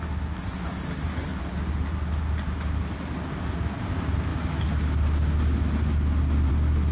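Low, steady rumble of a motor vehicle engine, like road traffic, swelling from about four and a half seconds in and easing near the end as a vehicle goes by.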